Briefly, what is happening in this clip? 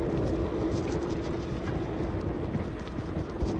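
Riding noise of a bicycle recorded from the bike: wind on the microphone and tyres rolling on the path.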